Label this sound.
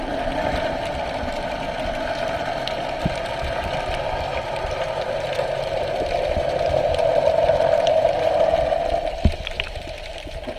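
boat motor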